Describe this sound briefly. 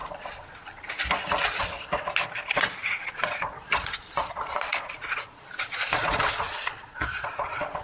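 A sheet of A4 paper being folded and creased by hand on a wooden tabletop: faint, intermittent rustling and scraping with short crisp crackles.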